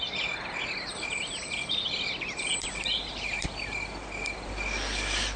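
Night-time crickets chirping in a steady pulsing trill, about three pulses a second, with lighter chirping calls above it. Two sharp clicks about two and a half and three and a half seconds in.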